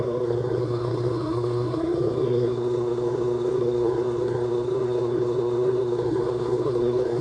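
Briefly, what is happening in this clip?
Slow-speed belt grinder running with a steady hum, with a 220-grit belt grinding the edge of a forged steel Pulaski axe head to raise a burr for sharpening.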